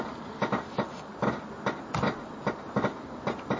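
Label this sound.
clicks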